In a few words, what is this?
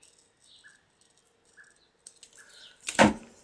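scissors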